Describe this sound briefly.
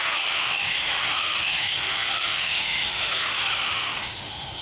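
Traxxas Stampede VXL RC truck's brushless motor and drivetrain whining at high speed on a 3S LiPo, the pitch rising and falling with the throttle.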